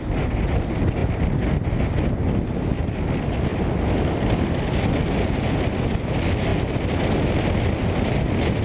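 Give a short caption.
Steady wind rush buffeting the microphone of a camera mounted on the outside of a moving car, mixed with tyre and road noise at cruising speed.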